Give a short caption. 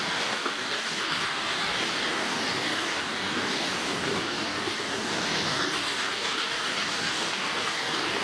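Florida East Coast Railway freight locomotive's horn sounding about four long chord blasts, signalling for a grade crossing.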